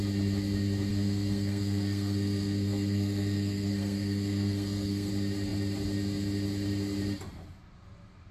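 Front-loading washing machine's drum motor humming steadily as it tumbles a soapy load during the main wash of a 90 °C boil-wash cycle, then cutting off abruptly near the end as the drum stops to pause before reversing.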